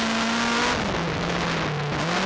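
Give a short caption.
Autocross race car engine heard from inside its cockpit, very loud, revving up over and over and dropping back sharply at each gear change or lift for a corner.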